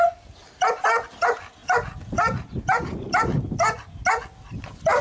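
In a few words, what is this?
dog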